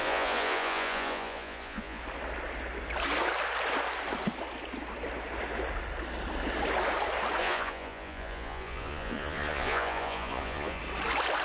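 Ocean surf washing in, starting abruptly and swelling and falling back every few seconds, over a low steady hum.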